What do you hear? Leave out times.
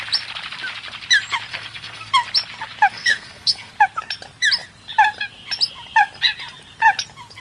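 Eurasian coots calling.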